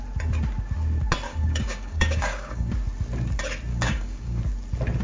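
A metal spoon stirring and scraping egg and grated carrot frying in oil in a pot, with a sizzle under it. The spoon clicks and scrapes against the pot many times.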